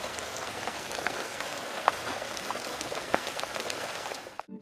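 Steady rain falling, an even hiss with scattered drop ticks, which cuts off abruptly about four and a half seconds in. Plucked guitar notes begin right at the end.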